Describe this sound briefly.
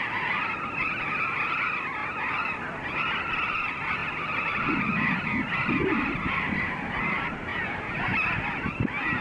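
A colony of burrowing parrots calling continuously, many birds at once making a steady chorus of harsh calls.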